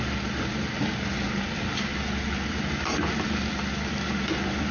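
Cubed beef frying in a skillet with a steady sizzle, broken by a few sharp clicks of a utensil against the pan, the loudest about three seconds in.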